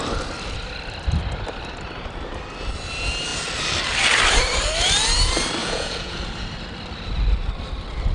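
Electric RC cars' motors whining as they drive on the court, their pitch rising and falling with speed. About three and a half seconds in, one car passes close and its whine slides down in pitch, the loudest moment. Wind rumbles on the microphone.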